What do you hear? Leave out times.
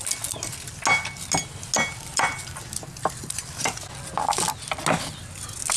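Knife chopping on a round wooden chopping block.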